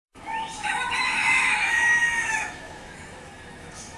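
A single long bird call lasting about two seconds, rising at the start and dropping away at the end, followed by fainter bird sounds.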